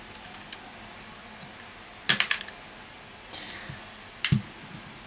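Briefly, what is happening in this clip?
Irregular sharp clicks and taps of a metal pry tool and fingers working around a smartphone's edge to release the clips holding its back cover.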